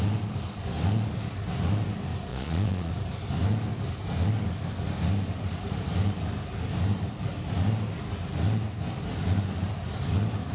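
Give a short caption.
Monster truck engine running loudly at idle with a regular, lumpy pulsing beat.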